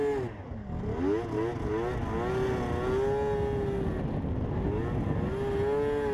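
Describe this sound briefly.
Yamaha Mountain Max 700 snowmobile's two-stroke triple engine running hard through deep powder, its pitch rising and falling over and over as the throttle is worked.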